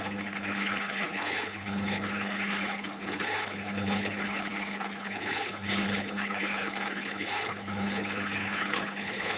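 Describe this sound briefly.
Falgas Funny Train coin-operated kiddie ride running.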